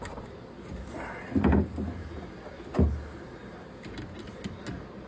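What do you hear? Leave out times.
Scattered knocks and clunks, as of hard objects being handled and set down, with quiet rustling and scraping between them.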